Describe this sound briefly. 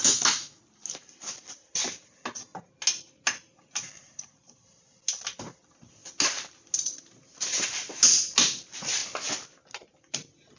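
Ratchet wrench clicking in short runs of quick strokes, stopping and starting, as bolts are run down and tightened to torque.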